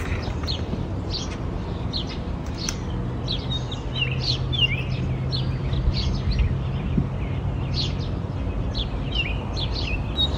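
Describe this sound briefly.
Small songbirds chirping and singing.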